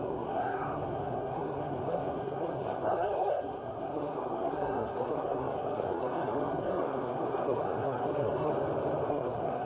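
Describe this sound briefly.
A motorboat engine running steadily.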